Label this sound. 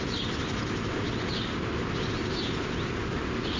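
chirping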